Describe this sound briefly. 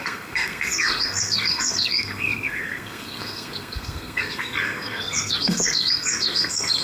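Coal tit singing.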